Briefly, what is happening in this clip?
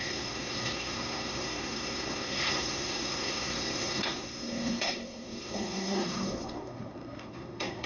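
Kitchen tap running into a sink during hand dishwashing.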